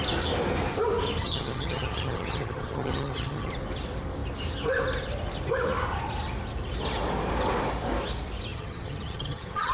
Alšova, Židlochovice, Czechia - City radio announcements in Židlochovice
City radio announcement. The mayor of the town speaks to seniors because of Covid 19. He offers help. There is also a challenge when the town of Židlochovice is looking for volunteers for sewing masks. Recorded in Židlochovice, South Moravia by Tomáš Šenkyřík